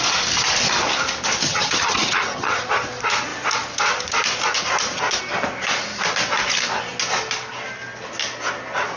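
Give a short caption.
Two dogs panting and scuffling in rough play, with a rapid, irregular patter of clicks and scrapes from claws on a hardwood floor.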